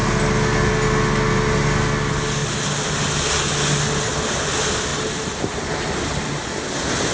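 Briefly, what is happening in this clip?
Patrol boat's engine running at speed, with water rushing along the hull and wake and wind on the microphone.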